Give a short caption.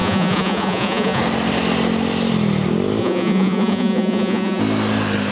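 Jet engines of an Airbus A320-family airliner, running loud and steady as it rolls along the runway.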